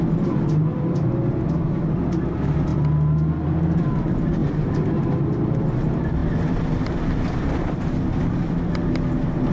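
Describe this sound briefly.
Mitsubishi Fuso Aero Midi-MK (PA-MK25FJ) city bus's diesel engine under way.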